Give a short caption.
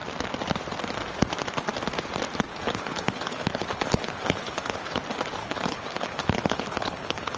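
Rain pattering steadily on a tarp overhead, with many separate drops striking the fabric as sharp ticks.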